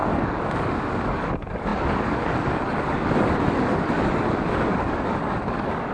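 Wind rushing over an action camera mounted on the door of a moving car, mixed with tyre and road noise, with a brief lull about a second in.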